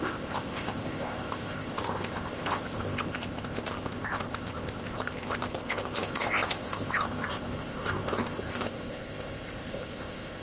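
Animal sounds: many scattered short clicks and brief squeaky calls, busiest a little past the middle, that die away near the end, leaving a steady low hiss.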